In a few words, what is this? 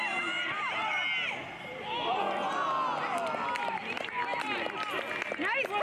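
crowd shouting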